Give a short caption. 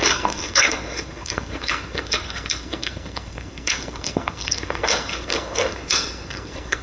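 Close-miked mouth sounds of a person eating sauce-soaked boiled corn and potato.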